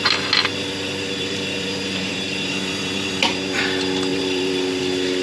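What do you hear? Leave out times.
Compressed air from a leak-down tester hissing steadily into a Honda H22's number one cylinder, over a steady low hum.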